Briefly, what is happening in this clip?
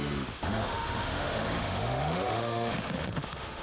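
Dirt bike engines revving hard.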